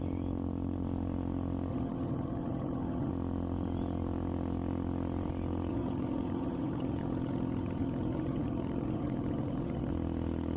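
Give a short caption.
Small motorcycle engine running steadily at an even speed, heard from the pillion seat of the moving bike.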